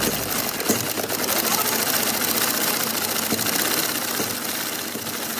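Industrial sewing machine running steadily, its needle stitching through a thick black leather strap in a rapid, even rhythm.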